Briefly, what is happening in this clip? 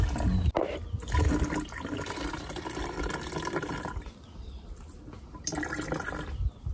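Coconut milk trickling and dribbling through a mesh sieve into a plastic jug as wet grated coconut is squeezed by hand.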